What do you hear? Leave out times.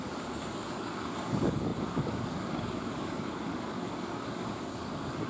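Wind gusting on the microphone over the steady wash of rough sea surf.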